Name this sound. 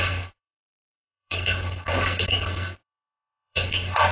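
mouse click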